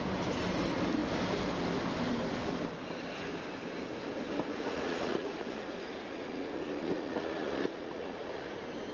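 PKP Intercity EP09 electric locomotive and its passenger coaches pulling out of the station close past the listener. A steady hum from the locomotive dies away about two and a half seconds in, leaving the rumble of the coaches' wheels on the rails with a few sharp clicks over rail joints.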